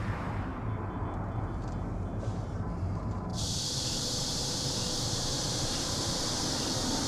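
Low, steady rumble of a car driving, heard from inside the cabin. About three seconds in, a steady high hiss of outdoor ambience suddenly joins it as the car is heard from outside.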